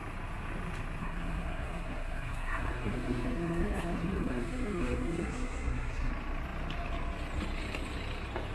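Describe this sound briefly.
Airport apron shuttle bus running, a steady low engine rumble with faint voices.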